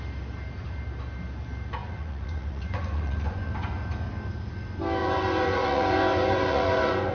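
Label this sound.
train horn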